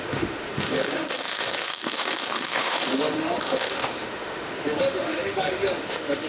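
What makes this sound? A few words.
card pack wrapper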